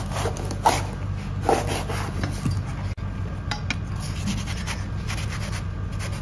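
Chinese cleaver cutting and scraping through a bitter melon on a wooden chopping block: a few soft knocks and scrapes about a second apart over a low steady hum, with everything stopping abruptly near the end.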